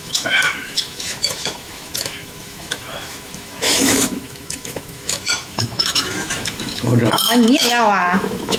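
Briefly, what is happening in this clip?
Spoon clinking and scraping in a cup while instant yam, kudzu and corn porridge powder is mixed with hot water, with scattered taps of tableware and a few louder knocks. A short wavering pitched sound comes late on.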